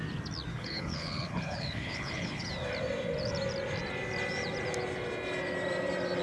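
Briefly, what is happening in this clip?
Radio-controlled aerobatic propeller plane flying overhead, its motor and propeller note rising and falling in pitch as it manoeuvres and passes by.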